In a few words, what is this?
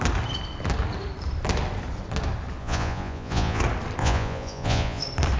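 ball bounce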